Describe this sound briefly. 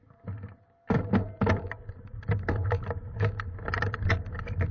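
Mountain bike ridden fast along a trail: wind buffets the microphone with a steady low rumble, while the bike rattles and clicks over bumps.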